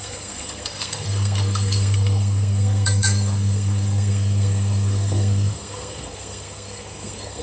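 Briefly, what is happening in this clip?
Handheld electric frother whisking coffee in a glass, its small motor buzzing low and steady.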